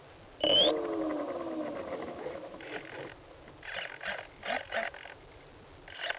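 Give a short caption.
Electric motor and propeller of a Fun Cub RC plane, heard through its onboard camera's microphone.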